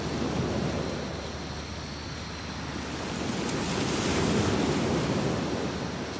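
Sea waves washing onto a beach: a steady rushing surf that swells at the start, eases off, and surges again about three and a half seconds in.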